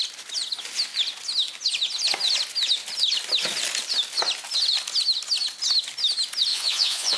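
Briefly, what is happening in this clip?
A brood of baby chickens peeping constantly: many short, high, falling chirps that overlap without a break. Scattered sharp taps and clicks run underneath.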